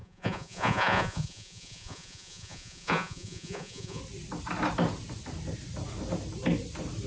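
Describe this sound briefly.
Cabinet door and its hinges being handled while the door is hung and adjusted: irregular clicks and knocks as the door moves and the hinge parts are worked, a few of them louder.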